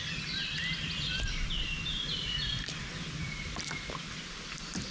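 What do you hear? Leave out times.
Small songbirds singing and chirping throughout in busy twittering phrases, over a low background rumble, with a couple of sharp clicks.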